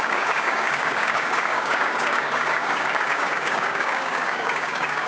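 A crowd applauding: many people clapping their hands in a steady, dense ovation.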